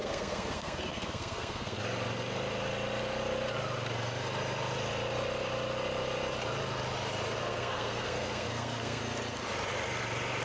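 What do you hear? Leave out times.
A 2021 Honda Rubicon 520 ATV's single-cylinder engine running steadily under way, its pitch drifting a little as road speed changes.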